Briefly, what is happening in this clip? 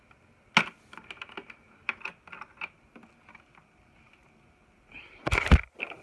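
Plastic clicks and knocks of a Quantum water-filtration vacuum's tight latches and top being worked open and handled.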